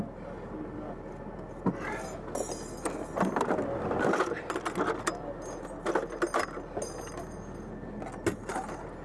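Irregular metallic clinking and knocking from spent brass and ammunition being handled and shifted around an M2 .50 caliber machine gun turret, over a steady low background hum; no gunfire.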